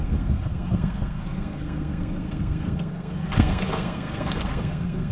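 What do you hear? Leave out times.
Boat engine idling with a steady low hum.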